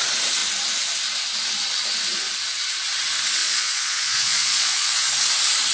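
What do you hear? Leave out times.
N scale model trains running on track: a steady, hissing rattle of the small electric motors and the wheels rolling on the rails, with soft irregular low knocks.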